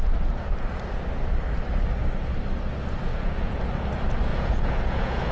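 Fishing boat's inboard diesel engine running under way as the boat comes head-on, a steady low drone, with the rush of water from its bow wave.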